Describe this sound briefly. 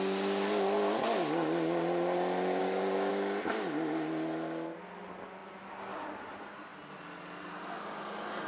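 Mitsubishi Lancer Evo 9 race car's turbocharged 2.0-litre four-cylinder engine under hard acceleration. The pitch climbs through each gear and drops at every shift. It grows louder as the car passes close and fades as it drives away, over several passes through the bends.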